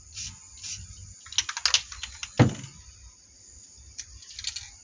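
Short hisses of an aerosol spray-paint can fired in quick bursts, mixed with sharp clicks and a knock from cans being handled.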